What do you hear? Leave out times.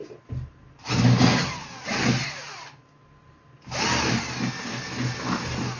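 12V cordless drill-driver drilling into a wall in several short bursts, with pauses between them.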